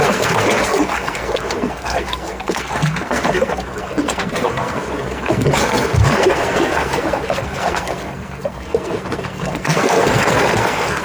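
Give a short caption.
Seawater washing in and out among rocks at the waterline, trickling and splashing.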